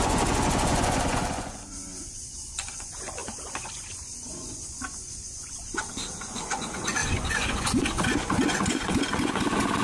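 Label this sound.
diesel engine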